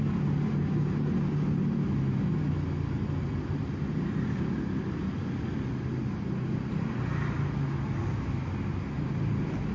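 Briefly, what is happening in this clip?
Car engine and road noise heard from inside the cabin while driving: a steady low hum that steps up and down in pitch as the car changes speed.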